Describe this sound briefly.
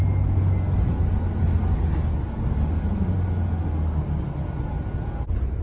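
Inside a city bus under way: low engine and driveline drone with the thin whistle of the Voith DIWA automatic gearbox, its tones drifting slightly down in pitch.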